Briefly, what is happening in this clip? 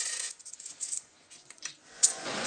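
Coins clinking.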